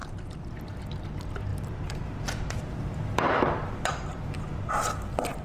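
Kitchen handling sounds while a poke bowl is dressed and mixed: utensils and containers tapping and clicking against a bowl. A short rushing burst comes about three and a half seconds in.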